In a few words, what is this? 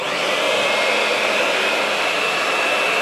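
electric blower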